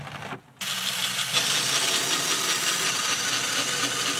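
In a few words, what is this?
electric motor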